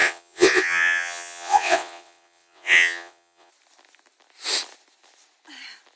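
Western saddle being lifted and swung onto a horse's back: two knocks about a second apart with rustling between them, followed by a few short breathy sounds.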